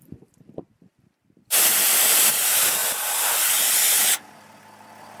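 Pressure-washer lance spraying water at a Land Rover's muddy front wheel: a loud, even hiss that starts abruptly about one and a half seconds in and stops sharply a little under three seconds later. A quieter steady low hum follows. Before the spray there are only faint scattered ticks, like footsteps on grass.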